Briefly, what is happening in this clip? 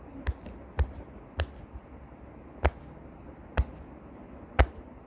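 Silicone pop-it fidget toy being pressed bubble by bubble.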